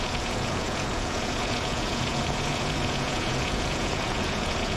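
Electric bike riding at speed on a wet road: a steady rush of tyre swish and wind noise, with a faint, even hum from the motor underneath.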